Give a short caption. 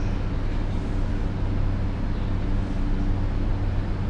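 Inside a JR East E235 series commuter car standing at a station: a steady low hum of the train's onboard equipment under even background noise.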